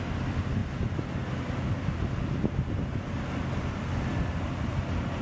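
The Ultra Heavy-Lift Amphibious Connector (UHAC) prototype crawling over sand on its flotation-pad tracks: a steady low engine rumble with a few clanks from the track, mixed with wind buffeting the microphone.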